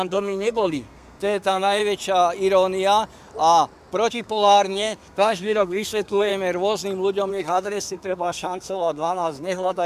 Unedited recording of a talk about local neighbourhood.
Bratislava, Slovakia, 13 June 2016